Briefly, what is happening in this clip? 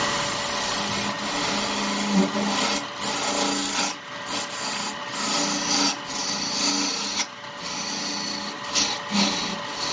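Wood spinning on a lathe being scraped by a turning tool.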